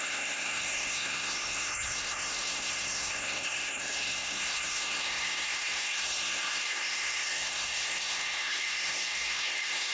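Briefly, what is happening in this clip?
DeWalt circular saw cutting a long stroke through a treated deck board. The motor runs steadily under load, its pitch wavering as the blade is pushed along.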